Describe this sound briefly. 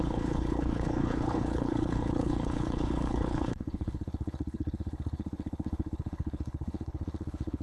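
Hawk 250 DLX dual-sport motorcycle's fuel-injected single-cylinder engine running.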